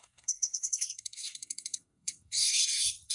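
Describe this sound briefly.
Lovebirds chattering: shrill, rapid chirping in bouts.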